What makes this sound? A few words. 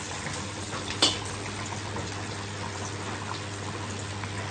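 frying food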